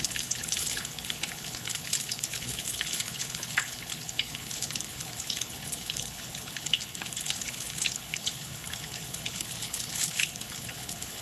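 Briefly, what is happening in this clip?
Vietnamese spring rolls (ram) frying in hot oil in a pan: a steady sizzle with frequent sharp pops and crackles.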